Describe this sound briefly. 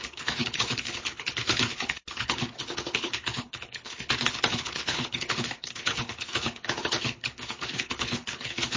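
Fast, continuous typing on a STOGA mechanical keyboard: a dense stream of key clicks.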